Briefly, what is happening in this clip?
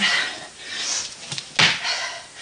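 A person landing on the floor in repeated power-down-to-squat reps, dropping the chest to the floor and popping back up.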